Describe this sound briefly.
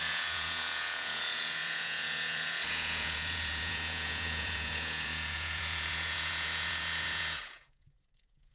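A VEVOR cordless, battery-powered power washer's pump runs steadily, its water jet hissing against the tractor's metal.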